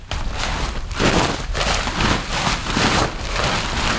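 A large sheet of tent fabric being unfolded and shaken out, rustling and flapping in several loud surges.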